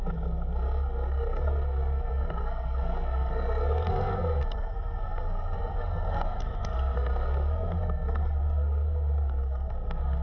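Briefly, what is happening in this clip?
Enduro motorcycle's engine running under throttle.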